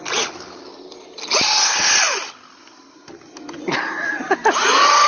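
Brushless 2430-size 8200kv motor of an RC buggy on a 3S LiPo, revved in short bursts with a whine that rises and falls. Near the end it spins up and holds a steady high whine as the wheels spin.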